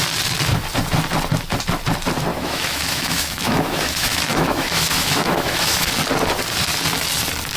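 Dyed gym chalk blocks crushed in both hands, crunching and crumbling as chunks and powder fall onto a pile of chalk. It comes in several quick bursts of crackling, one crush after another.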